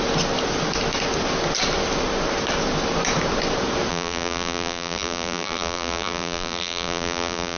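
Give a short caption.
IKEA glass food containers and their lids handled on a countertop: scattered faint clicks and clinks of glass and lid.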